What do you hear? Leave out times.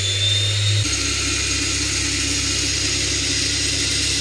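Washing-machine motor spinning an aluminium faceplate.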